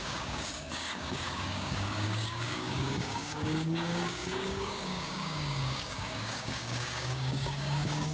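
Vacuum cleaner running: a loud steady rushing hiss with a low motor hum that rises and falls in pitch several times, and a few knocks.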